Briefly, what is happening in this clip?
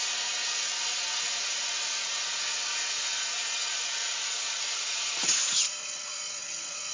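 Steady hiss of compressed air escaping, with a faint high whistle, slowly weakening.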